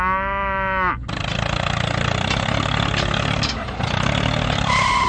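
A drawn-out, rising-then-falling voice exclamation for about a second, then a small engine running with a rough, uneven noise; a short high beep sounds just before the end.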